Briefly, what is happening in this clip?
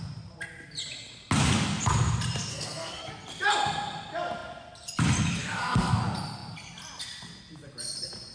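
Volleyball rally.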